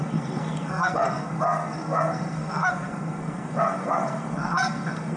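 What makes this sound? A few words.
goose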